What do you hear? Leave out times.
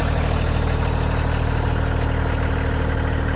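Kioti CK2610 compact tractor's three-cylinder diesel engine running steadily at low speed while it moves a log splitter around.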